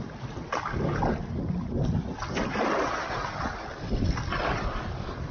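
Wind blowing across the microphone in uneven gusts over choppy sea water, with waves sloshing and lapping.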